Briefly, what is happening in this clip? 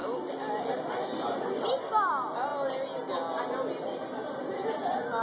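Indistinct chatter of many overlapping voices in a busy restaurant dining room, with no single speaker standing out.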